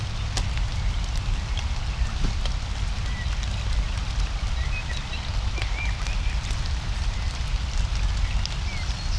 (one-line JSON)
{"date": "2021-05-15 17:18:00", "description": "it started to rain, Reed warbler (Drosselrohsänger in german) singing\n17:18 Berlin, Buch, Mittelbruch / Torfstich 1 - pond, wetland ambience", "latitude": "52.65", "longitude": "13.50", "altitude": "57", "timezone": "Europe/Berlin"}